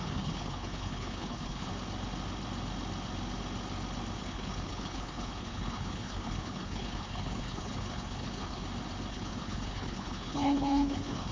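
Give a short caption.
Heavy diesel engines of a semi truck and a wheel loader running steadily while the trailer is stuck on a railroad crossing.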